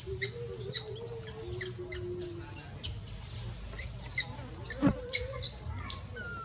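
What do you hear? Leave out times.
Rapid high-pitched animal squeaks and chirps, many short falling calls in quick succession, over a run of low held notes.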